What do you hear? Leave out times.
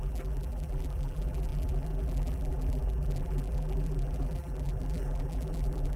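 Car driving along a paved road, heard from inside the cabin: a steady low rumble of engine and road noise.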